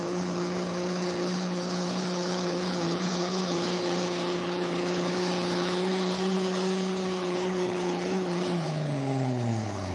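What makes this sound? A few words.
pickup truck engine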